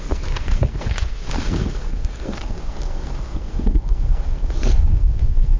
Soundscapes > Nature
20250312 Parcdecollserola Lake Birds Dogs Quiet Chill GreatTit
Chill, Lake, Birds, Dogs, ParcCollserola, Quiet, GreatTit